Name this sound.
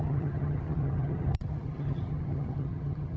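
car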